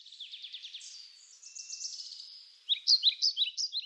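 Birds singing: a rapid run of high, repeated chirps, then from about three seconds in a string of louder, sharp downward-slurred chirps.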